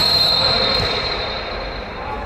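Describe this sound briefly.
A volleyball bounced a few times on a sports-hall floor.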